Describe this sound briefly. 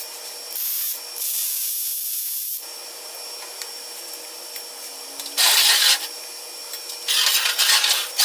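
Electric arc welding on a steel square-tube frame.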